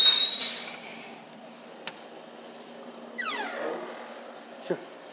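A door being opened and let swing shut: a loud rustle of handling and air as it opens, a falling squeak about three seconds in, and a short thump about four and a half seconds in as it closes, over a low steady hum.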